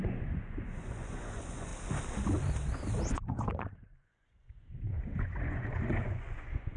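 Wind buffeting the microphone over rushing, splashing water as a stand-up paddleboard rides broken surf. About four seconds in, the sound drops away almost to nothing for about a second, then comes back.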